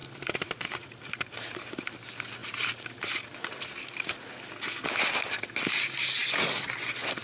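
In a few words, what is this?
rustling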